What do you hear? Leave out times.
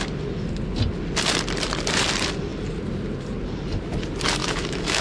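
A steady low hum with many short rustles and clatters from hands at work: nitrile gloves being pulled on, raw chicken handled out of a plastic crate, and pieces set onto a metal oven rack.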